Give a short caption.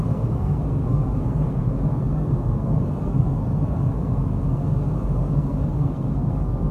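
Engine and road noise inside the cabin of a moving vehicle: a steady low rumble.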